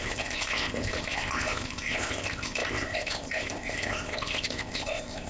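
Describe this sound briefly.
A quart of chicken broth poured in a steady stream from a carton into a stainless steel stock pot, splashing into the broth already there, with many small crackles through the pour.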